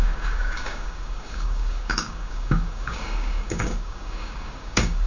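Computer keys and mouse clicking a few times, sharp and spaced apart, over a low steady hum.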